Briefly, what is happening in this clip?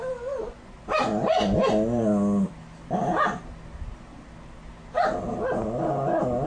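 Dog 'talking': several bouts of drawn-out, wavering whine-growl vocalising that bends up and down in pitch.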